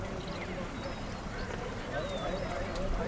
Oileán Chléire, North Harbour - North Harbour, Cape Clear Island
Sunset on a beautiful day on Cape Clear after the last boat has left for the evening.
Mothers shouting at their kids in Irish, seagulls and someone accidentally smashing a wine glass. A nice little snippet of life on Oileán Chléire.
Recorded with an Audio Technica AT2022 onto a Zoom H5.
County Cork, Munster, Ireland, 20 August 2020